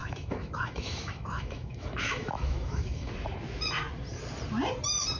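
A dog at play on a carpet: snuffles, breathy puffs and small clicks, then a quick run of high-pitched squeaks in the last second.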